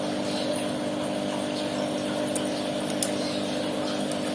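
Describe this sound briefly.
Steady background hum of several fixed low tones, unchanged throughout.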